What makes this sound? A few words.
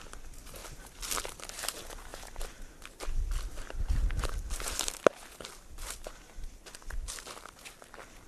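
footsteps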